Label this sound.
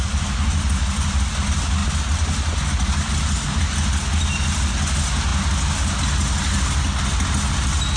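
engine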